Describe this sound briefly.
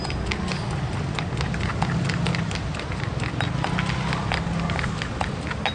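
Food-stall background: a steady low hum with many sharp, irregular clicks and clacks.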